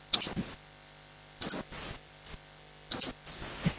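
Three small groups of faint computer mouse clicks, about a second and a half apart, with near silence between.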